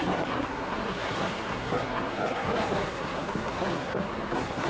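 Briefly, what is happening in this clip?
Water rushing and splashing in the wake of a passing motorboat, mixed with wind buffeting the microphone. The sound is a steady, uneven wash with no clear engine note.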